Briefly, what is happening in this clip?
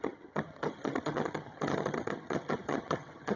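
Aerial fireworks bursting overhead.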